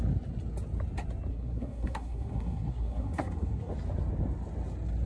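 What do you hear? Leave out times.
Boat engine running steadily, a low rumble with wind noise on the microphone, and a few faint clicks.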